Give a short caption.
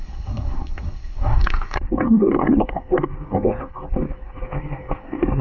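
Muffled water sloshing and splashing close to a camera at or under the water's surface, over a low rumble.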